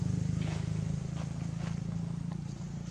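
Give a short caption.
A motor engine running steadily, with a few faint clicks.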